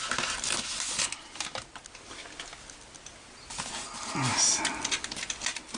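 Utility knife scraping and slicing through packing tape on a cardboard box, with clicks and rustles of hands on the cardboard. A quieter pause in the middle, then more cutting and a sharp click near the end.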